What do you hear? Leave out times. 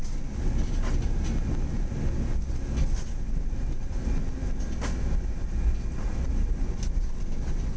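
Zhong Tong LCK6107H bus on the move, heard from inside the cabin: a steady low engine and road drone.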